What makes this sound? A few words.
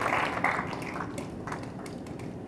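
applause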